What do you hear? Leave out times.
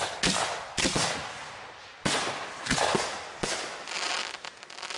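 Display fireworks being hand-fired at close range.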